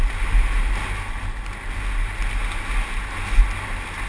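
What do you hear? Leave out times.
Mountain bike descending a gravel and dirt downhill trail, heard from a helmet-mounted camera: wind buffets the microphone in gusting rumbles over a steady hiss of tyres on the loose surface.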